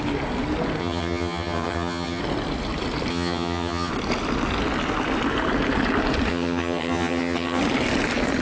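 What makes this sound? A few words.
water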